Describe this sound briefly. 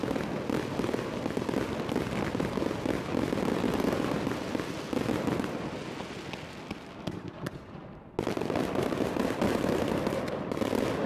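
Fireworks going off: a dense, continuous stream of rapid sharp bangs and crackling.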